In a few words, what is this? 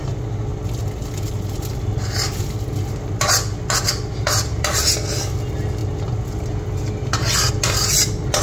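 spoon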